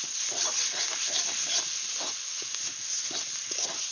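Metal spatula scraping and stirring mashed potato filling in a steel kadai, with repeated scraping strokes over a steady sizzle of the oily filling cooking.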